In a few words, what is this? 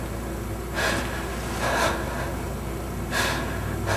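breathing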